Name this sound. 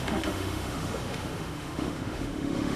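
vehicle engine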